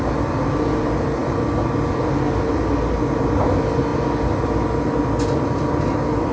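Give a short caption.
Electric train running steadily along the track, heard from inside the driver's cab: a constant rumble with a faint steady hum and scattered light clicks.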